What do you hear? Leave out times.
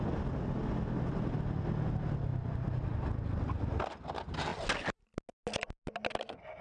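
Sport motorcycle riding at highway speed: steady wind rush over a low engine drone. After a brief dropout, a motorcycle engine revs up and down over and over in long rising and falling sweeps, with a few sharp clicks among them.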